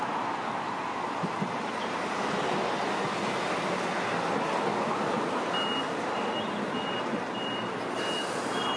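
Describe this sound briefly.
Hong Kong Light Rail tram running at the stop.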